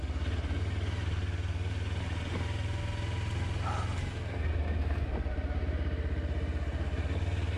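Kawasaki Versys-X 300's parallel-twin engine running at low revs as the motorcycle rides over a rocky dirt trail: a steady low engine drone that steps up slightly about four and a half seconds in.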